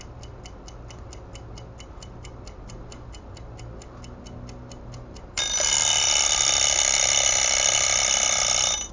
Sound effects > Objects / House appliances
CLOCKMech-Blue Snowball Microphone, CU Cooking Timer Wind Up, Tick, Ring Nicholas Judy TDC
A cooking timer winding up, ticking and ringing.